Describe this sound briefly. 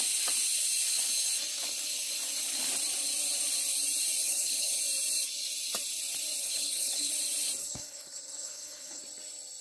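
Insects calling in a steady high-pitched chorus.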